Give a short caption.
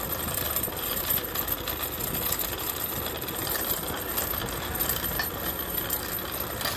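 Wood lathe running steadily.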